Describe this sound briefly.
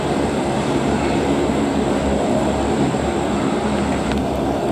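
GE diesel locomotives of a CSX freight train working under power as the train approaches, a steady low engine drone.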